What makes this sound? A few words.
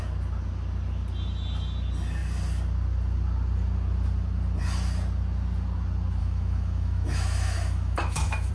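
breathing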